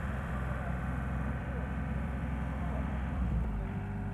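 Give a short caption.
Skid-steer loader's engine running steadily.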